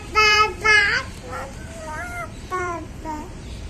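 A baby of about five months babbling: three loud, high-pitched vocal sounds close together in the first second, then several softer ones, mostly falling in pitch.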